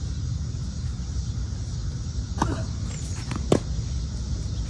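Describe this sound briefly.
Tennis ball struck and bouncing on a hard court.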